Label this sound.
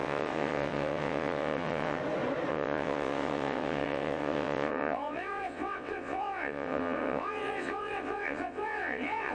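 motorcycle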